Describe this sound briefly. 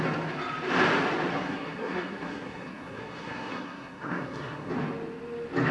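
Caterpillar demolition excavator working with its grapple: clattering crashes and scraping of brick and metal debris over the running engine.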